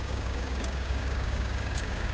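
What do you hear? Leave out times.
Road traffic passing along a town street: a steady low rumble of engines and tyres.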